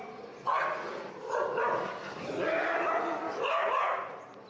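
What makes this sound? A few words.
dog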